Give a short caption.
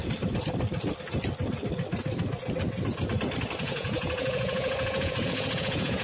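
Fishing boat's engine running steadily, with a rapid, even firing beat.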